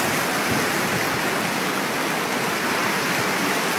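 A flash-flood torrent of muddy water rushing steadily, a continuous churning wash of water noise. The flood is in full spate, running bank to bank and still rising in strength.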